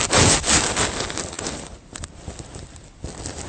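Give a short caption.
Rustling and crackling handling noise from a phone's microphone as the phone is moved about.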